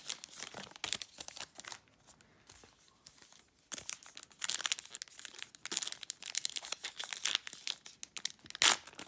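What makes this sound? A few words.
foil wrapper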